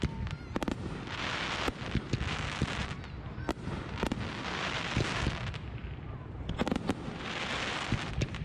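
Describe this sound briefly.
Aerial firework display shells launching and bursting in rapid succession: many sharp bangs, several close together at times, between stretches of hissing noise.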